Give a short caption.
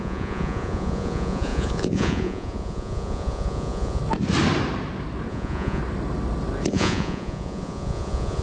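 Mad Ox 'Big Jon' 500-gram six-shot firework cake firing.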